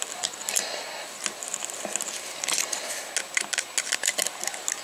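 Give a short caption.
Lock pick and tension wrench working the pins of a brass Yale 50 mm padlock.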